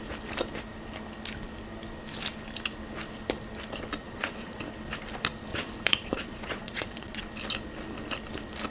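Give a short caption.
Close-miked eating of a veg roll: bites and chewing, with many short, sharp crunchy clicks and wet mouth sounds coming irregularly throughout.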